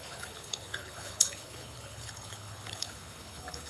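People eating rice and curry by hand: chewing with small scattered mouth and finger clicks, and one sharp click about one and a half seconds in.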